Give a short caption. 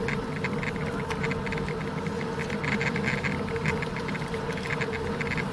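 Riding noise from a bicycle rolling along pavement: wind rushing over the bike-mounted camera's microphone, tyre rumble and a light, constant rattling, over a steady hum.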